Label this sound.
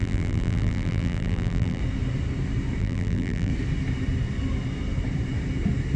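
train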